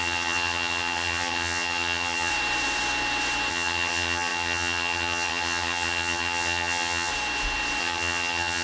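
Stainless steel centrifugal juicer's electric motor running steadily, a constant whirring hum with a high whine, with two soft bumps near the end.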